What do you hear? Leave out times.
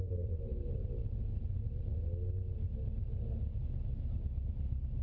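A 1979 VW Golf GTI's engine idling steadily with a low rumble, heard from inside the car's cabin, with people's voices around it.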